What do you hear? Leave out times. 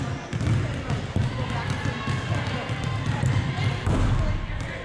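Indoor soccer game in a large hall: players' voices calling out across the pitch, with sharp thuds of the ball being kicked and striking the boards now and then.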